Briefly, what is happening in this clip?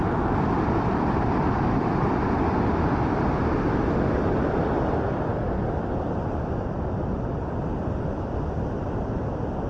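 Bow Falls on the Bow River.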